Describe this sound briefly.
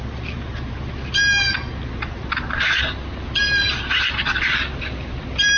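An animal calling, short high calls repeated about a dozen times at irregular gaps, with a few sharp clicks or rustles among them.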